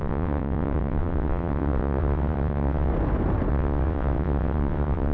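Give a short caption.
Steady, loud rumble and rush of a roller coaster ride in motion, without let-up.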